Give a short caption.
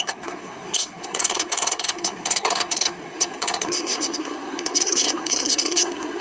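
Light metallic clinks and taps as thin steel plates are handled in a bench vise and set down on a steel welding table.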